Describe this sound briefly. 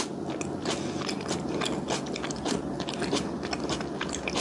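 Close-miked chewing of a green grape mochi: soft, wet mouth smacks and many small irregular clicks.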